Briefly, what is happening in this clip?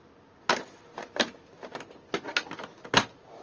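Plastic clicks, knocks and short rattles from a Hoover Turbopower 2 upright vacuum cleaner being handled by hand while switched off, its bag compartment opened and worked.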